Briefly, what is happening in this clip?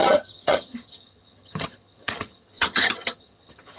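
Pigs grunting in short, irregular bursts.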